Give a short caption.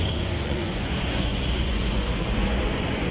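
Road traffic.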